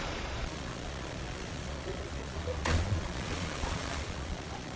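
Steady rush of river water tumbling over rocks into a pool, with one sharp knock about three seconds in.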